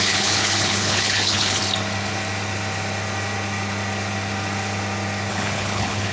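Water pouring from a vessel into a large pot of fried chicken masala, splashing for about two seconds. A steady low hum runs underneath, and a brief rush of noise comes again near the end.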